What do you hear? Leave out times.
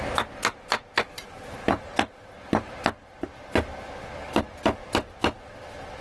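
Wooden mallet knocking on a vintage steel axe head and its wooden handle.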